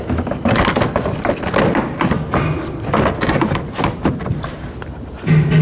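Irregular hard plastic knocks, clicks and rattles as a replacement active grille shutter assembly for a Nissan Altima is worked up into position behind the front bumper cover, its plastic frame bumping against the surrounding panels.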